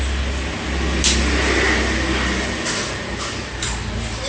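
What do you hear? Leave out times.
Cordless drills being handled on a tabletop: a low rumble of handling noise with a few sharp knocks and clicks as the tools are picked up and set down.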